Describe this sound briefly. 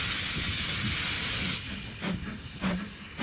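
Narrow-gauge steam locomotive starting away with a train.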